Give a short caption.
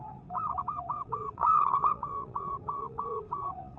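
Zebra doves cooing.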